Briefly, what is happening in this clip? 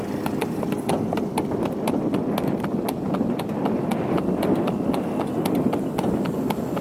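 Horse's hooves clip-clopping in a steady, even rhythm on a paved road as it pulls a carriage, over a continuous rumble of the carriage wheels rolling on the road.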